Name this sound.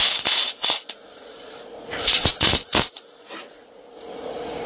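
welder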